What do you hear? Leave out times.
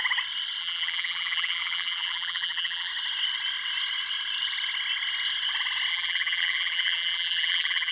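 Jungle frog chorus: a steady high trilling.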